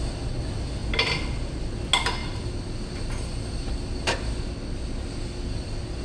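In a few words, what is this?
metal parts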